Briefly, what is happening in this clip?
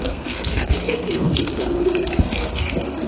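Plastic wrapper of a small snack packet crinkling and rustling in the hands as it is opened, a dense run of small crackles.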